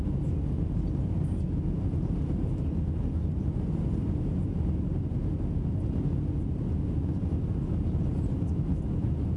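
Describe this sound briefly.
Steady low roar of jet engines and rushing air inside the cabin of an Airbus A320-family airliner climbing after takeoff.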